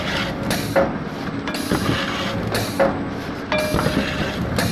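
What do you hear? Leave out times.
Cardboard core cutting machine running its automatic cycle.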